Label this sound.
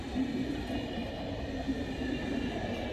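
diesel train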